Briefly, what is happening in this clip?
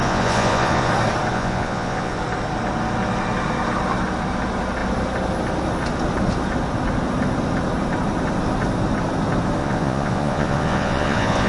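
Semi-truck engine and tyre noise heard inside the cab while driving on the highway.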